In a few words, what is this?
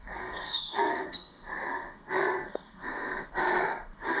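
breathing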